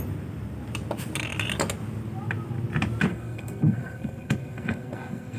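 Scattered small clicks and knocks of a washing-machine gearbox and its plastic drive pulley being handled and fitted against the plastic tub, with a few sharper knocks a little past the middle.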